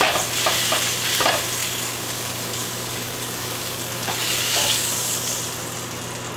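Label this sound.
frying pan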